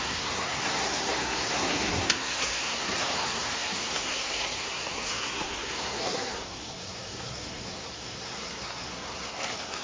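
Small waves washing up on a pebble beach, a steady hiss of surf that gets quieter about two-thirds of the way through. A few faint crunches of footsteps on the pebbles near the end.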